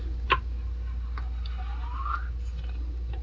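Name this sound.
breaker points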